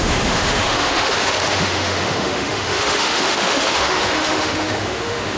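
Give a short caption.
Ocean water ambience.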